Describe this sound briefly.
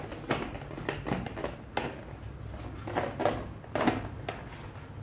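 Irregular light clicks and knocks of a plastic twist-mop handle and mop head being handled.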